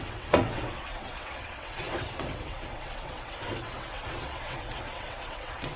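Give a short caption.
Vegetables sizzling in a wok as they are stir-fried.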